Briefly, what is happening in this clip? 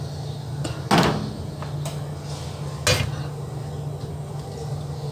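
Plastic puto molds set down one by one on the perforated metal tray of an aluminium steamer pot: a few sharp knocks.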